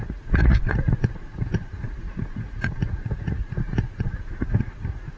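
Mountain bike rolling over wet asphalt with a low rumble, its frame and parts rattling and knocking over bumps, the loudest knocks about half a second in.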